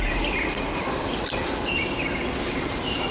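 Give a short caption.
Steady background noise with birds chirping now and then.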